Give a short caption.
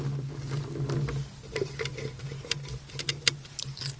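Hands packing cut vegetable strips and garlic cloves into an earthenware jar: soft taps, clicks and rustles of handling.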